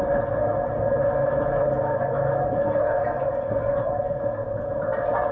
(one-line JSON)
{"title": "Friedelstr., Neukölln, Berlin - wastewater flow in tube", "date": "2014-08-24 13:55:00", "description": "Friedelstr. Berlin, ongoing construction site, iron wastewater tubes temporarily moved over ground, flow recorded with DIY contact mics.", "latitude": "52.49", "longitude": "13.43", "altitude": "43", "timezone": "Europe/Berlin"}